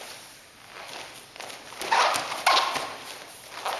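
Bare feet stepping and sliding on a training mat, with the rustle of heavy gi cloth, as one partner throws the other. Two louder, sharper sounds come about halfway through.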